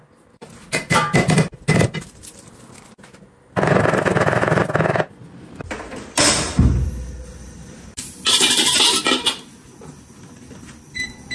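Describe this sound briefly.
A cleaver chopping and scraping perilla leaves on a wooden chopping block, a few separate knocks and clatters.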